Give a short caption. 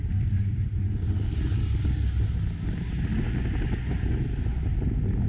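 Car driving along a city street, heard through a microphone held out of the window: a low, uneven road and engine rumble with wind on the microphone.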